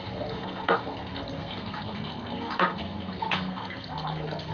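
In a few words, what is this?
knife chopping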